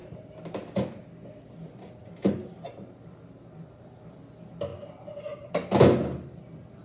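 Scattered household knocks and clunks off-camera, like doors, cupboards and dishes being handled, with the loudest thud about six seconds in.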